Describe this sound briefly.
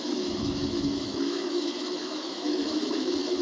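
Sonified space recording presented as the sound of planet Earth: a steady rushing noise with a wavering hum beneath it, swelling a little in places.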